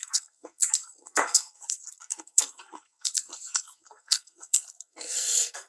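Close-miked eating: chewing and mouth sounds with small clicks of chopsticks and spoons against bowls, as two people eat soup with rice and side dishes. A longer rushing sound comes about five seconds in.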